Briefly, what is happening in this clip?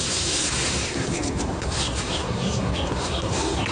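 Pages and paper inserts of a handmade junk journal rustling and shuffling as it is flipped through, soft and irregular.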